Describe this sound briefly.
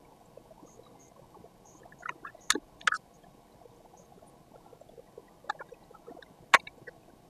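Hands handling paper stickers and a clear plastic storage box: scattered light clicks and taps.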